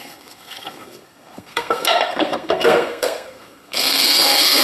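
Light clicks and knocks of parts being handled, then about four seconds in a cordless electric screwdriver starts and runs steadily, driving a screw to hold down the stand mixer's cover.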